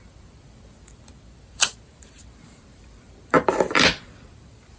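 Clear acrylic stamping block being handled on a craft desk: a single click about two seconds in, then a quick run of knocks and rustles near four seconds as the block is lifted off the card and put down.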